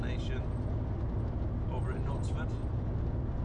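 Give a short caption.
Steady engine drone and road and wind noise heard inside the cab of an HGV lorry cruising at motorway speed.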